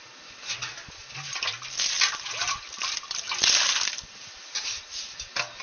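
Water poured from a metal water pot onto loose earth, splashing in uneven gushes, the two loudest about two and three and a half seconds in: wetting the soil to mix mud mortar.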